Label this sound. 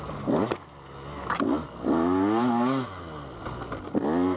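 dirt bike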